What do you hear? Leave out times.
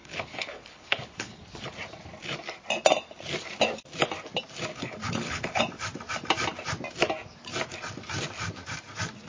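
Carrot being grated on a metal box grater and cabbage being sliced with a knife on a wooden cutting board.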